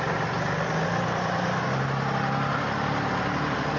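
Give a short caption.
Vintage Leyland double-decker bus's diesel engine running as the bus drives along and turns in towards the listener. It dips a little.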